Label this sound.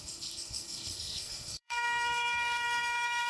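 bugle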